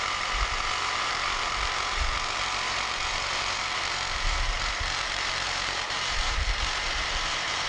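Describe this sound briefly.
Electric jigsaw cutting thin 20-gauge copper sheet, the blade running steadily through the metal.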